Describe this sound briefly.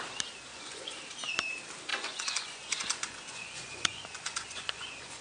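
Peachicks peeping.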